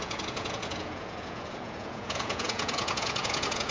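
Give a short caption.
Class 31 diesel locomotive's English Electric V12 engine running hard just after a cold start, with a fast, even clattering beat.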